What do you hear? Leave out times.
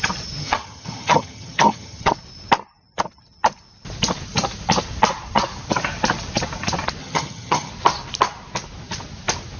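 Wooden pestle pounding chilies and garlic in a wooden mortar.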